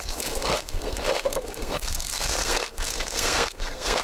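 Close crunching and chewing of fluffy white freezer frost: dense crackling bites, one after another, picked up by a clip-on microphone.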